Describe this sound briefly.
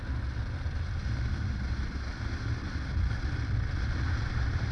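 Yamaha Ténéré motorcycle under way: engine running beneath a steady rush of wind and road noise.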